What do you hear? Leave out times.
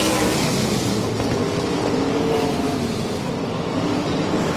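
A pack of wingless 360 sprint cars racing on a dirt oval, their 360 cubic-inch V8 engines running in a steady din.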